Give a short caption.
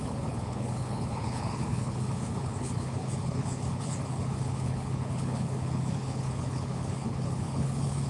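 Bus engine running with a steady low hum, heard from inside the passenger cabin. The bus draws to a stop and idles, and there are a few short clicks.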